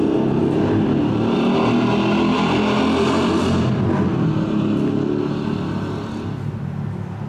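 Motorcycle engine running and being revved, its pitch wavering, strongest around two and a half to three and a half seconds in and then fading away over the last few seconds.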